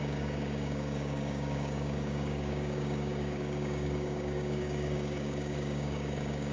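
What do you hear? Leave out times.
Kubota BX25 subcompact tractor's three-cylinder diesel engine running at a steady speed while the tractor is driven, with no change in pitch.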